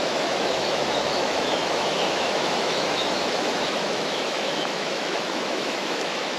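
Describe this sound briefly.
Steady rush of wind through ironwood trees, an even hiss with no breaks.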